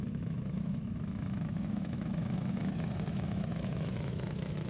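A pack of racing go-karts' small engines running together as the karts go around the track, a loud, steady drone.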